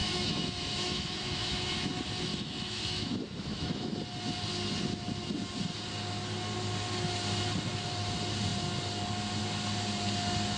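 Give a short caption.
Forage harvester and tractor working a rye field: the harvester runs steadily at full load chopping and blowing crop, a constant drone with a high whine over it, and the John Deere tractor runs alongside.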